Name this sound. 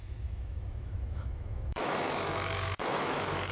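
pistol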